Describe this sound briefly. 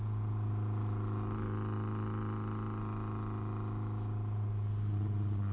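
Porsche 944's four-cylinder engine running steadily at mid revs, its pitch sinking slowly as the revs ease off.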